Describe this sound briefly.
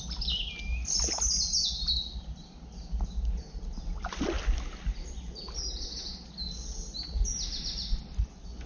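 Birds singing, with many short high chirps and trills, over a low rumble.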